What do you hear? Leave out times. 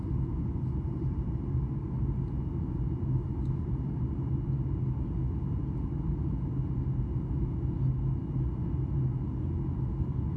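Steady low rumble of a Boeing 737-800's cabin in flight: its CFM56 engines and the airflow over the fuselage, heard from a window seat, with a faint steady high whine above it.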